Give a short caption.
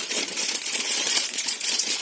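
Clear plastic packaging being opened and handled, a continuous crinkling and rustling of plastic.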